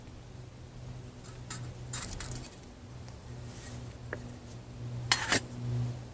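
Metal camp cookware clinking: a spoon scraping and tapping in a metal mug and a metal lid being handled, in scattered clinks, the loudest a quick cluster about five seconds in.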